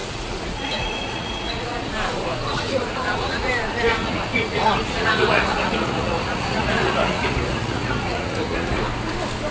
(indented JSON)
{
  "title": "Ln., Sec., Jiahou Rd., Houli Dist. - Small traditional markets",
  "date": "2017-01-22 09:57:00",
  "description": "Small traditional markets",
  "latitude": "24.31",
  "longitude": "120.72",
  "altitude": "236",
  "timezone": "GMT+1"
}